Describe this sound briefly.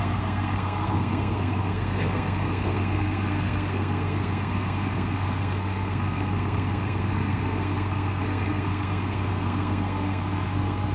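Diesel engines of a Komatsu hydraulic excavator and a dump truck running steadily.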